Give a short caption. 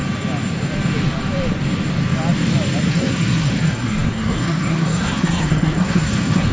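Steady aircraft engine noise.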